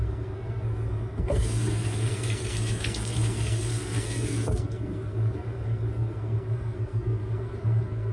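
Bathroom tap running into the sink for about three seconds, with a click as it is turned on and another as it is shut off, while the injector razor is rinsed between strokes. A steady low hum runs underneath.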